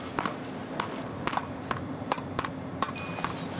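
A rapid series of sharp knocks, about two to three a second and unevenly spaced, over a steady background hum.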